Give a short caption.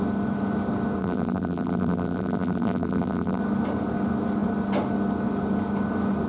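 Blomberg WNF9448 front-loading washing machine's motor running at a steady, unchanging speed while the drum turns a heavy dog-bedding load during a repeated attempt to balance it before the final spin. A few faint knocks come from the load now and then.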